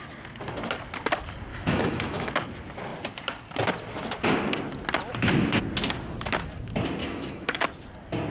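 Skateboard flatground flip tricks on concrete: a string of sharp clacks and knocks as the tail pops and the board flips, hits and slaps down on the ground.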